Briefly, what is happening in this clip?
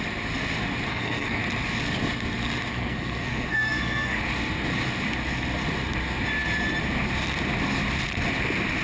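Steady wind on the microphone and water slapping around an inflatable boat on choppy sea. A few sharp slaps stand out.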